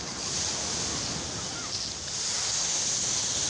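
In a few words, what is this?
surf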